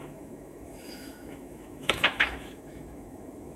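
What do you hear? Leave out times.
Sheets of paper being handled and turned over: a few short, crisp rustles and clicks.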